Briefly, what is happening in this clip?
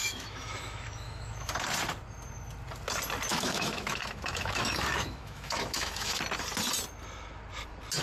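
Scrap metal and junk being tossed off a trailer onto a scrap heap: a long run of clanks, crashes and rattles, irregularly spaced.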